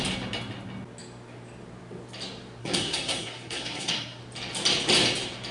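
White metal baby gate rattling and clattering in several short bursts as a dog jumps against it and scrambles over it.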